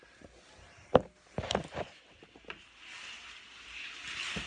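Handling noise on the recording phone: a sharp knock about a second in, a quick cluster of bumps just after, then a rustling that grows louder near the end as something rubs over the microphone.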